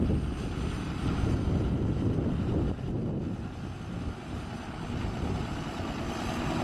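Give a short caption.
John Deere 6930 tractor's six-cylinder diesel engine working under load while pulling a reversible plough.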